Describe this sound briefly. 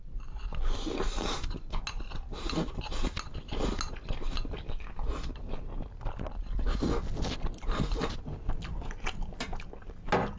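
Close-miked eating of Buldak fire noodles: chewing with wet slurping mouth sounds, the plate held at the lips.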